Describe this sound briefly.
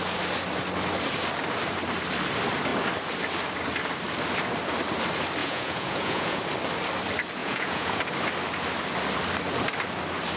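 Boat under way on open water: steady wind buffeting the microphone and water rushing past the hull, with a low steady engine hum underneath.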